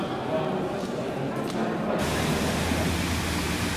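Indistinct murmur of voices in a large hall. About two seconds in it cuts abruptly to the steady splashing rush of the Fontaine Saint-Michel's cascading water.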